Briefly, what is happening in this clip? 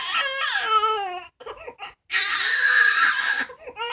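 Young infant crying.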